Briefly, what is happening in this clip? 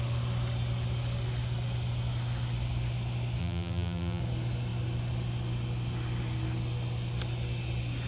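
Insects chirping in a steady, evenly repeating pattern over a steady low hum.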